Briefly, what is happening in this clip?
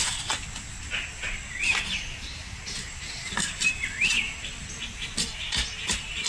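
Hoe blade chopping into garden soil.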